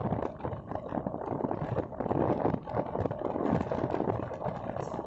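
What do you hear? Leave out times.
Uneven, fluctuating low noise of a vehicle on the move: wind buffeting the microphone mixed with road noise.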